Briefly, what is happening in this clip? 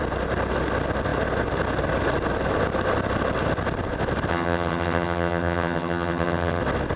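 Motorcycle engine running steadily at cruising speed, mixed with wind rush and road noise.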